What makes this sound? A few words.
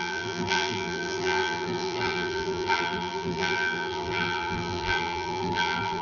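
bell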